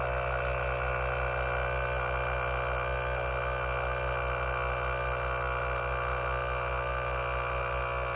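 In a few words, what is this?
air compressor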